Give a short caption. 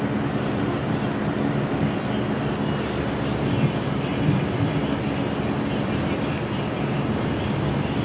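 Insects calling at dusk.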